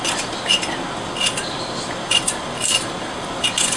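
Back of a kitchen knife scraping the thin skin off a fresh ginger root: a run of short, irregularly spaced scratchy scrapes, a few close together near the end.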